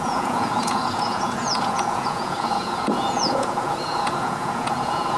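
Small birds calling: short high notes that slide downward, repeated every couple of seconds, with thinner steady notes between them, over a constant outdoor background hiss. A single soft knock about two and a half seconds in.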